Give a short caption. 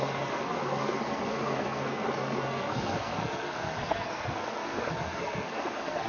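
Small, shallow brook running steadily over a mud and sand bed, an even rush of flowing water.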